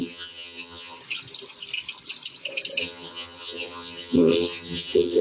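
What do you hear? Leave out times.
Bathroom faucet running steadily, its stream splashing into the sink basin.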